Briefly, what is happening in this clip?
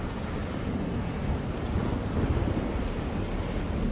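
Steady heavy rain, with low rumbles of thunder coming and going underneath several times.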